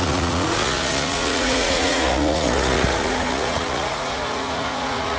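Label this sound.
race car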